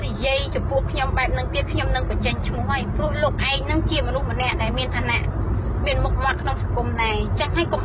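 A woman talking inside a car's cabin, over a steady low rumble from the car.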